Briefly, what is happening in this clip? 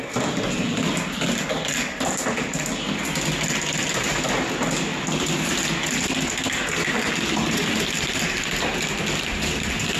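Marbles rolling and clattering through plastic marble-run funnels and tubes and along orange plastic Hot Wheels track, a dense rattle of small clicks.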